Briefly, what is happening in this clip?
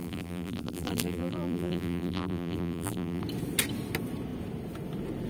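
Steady low rumble of a car driving, heard from inside the cabin: engine and tyre noise on the road.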